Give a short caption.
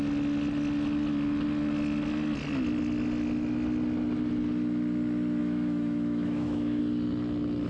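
Mini motorcycle's 125 cc single-cylinder engine running at cruising speed, heard close up from the bike being ridden. Its steady note dips and climbs again a few times as the rider shifts gears and accelerates.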